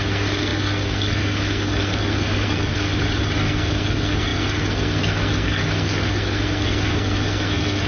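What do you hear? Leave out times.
Aquarium filter running: a steady low hum with water trickling and dripping.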